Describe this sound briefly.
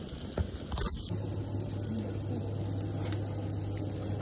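An open fire of dry palm fronds and sticks crackling and snapping.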